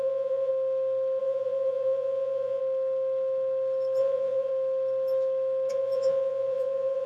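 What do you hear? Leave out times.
A steady 528 Hz tone with a fainter tone an octave above it, unchanging throughout.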